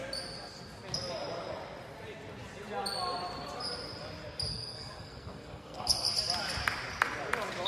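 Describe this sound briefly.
Basketball game on a hardwood gym floor.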